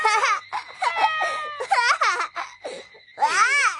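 A young boy and a young woman in an anime soundtrack, laughing and giggling together in several short, high-pitched laughs.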